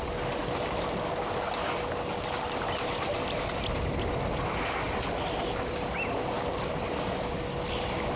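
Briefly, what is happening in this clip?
Elephants splashing and sloshing as they wade, drink and bathe in a waterhole, with water dripping and pouring off them.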